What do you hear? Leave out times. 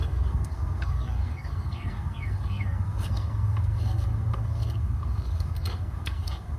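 Hand-forged knife blade scraping and shaving the bark off a dry ash branch in short, irregular strokes, over a low steady rumble.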